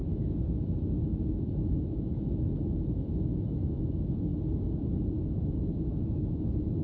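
Steady cabin roar of a Boeing 737-500 in flight: the CFM56-3 turbofan engines and rushing airflow heard from a window seat, a deep, even rumble that does not change.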